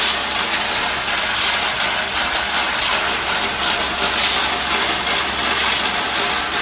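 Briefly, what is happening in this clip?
Paper edge protector (corner board) machine running: a steady mechanical hum and rattle with frequent small clicks.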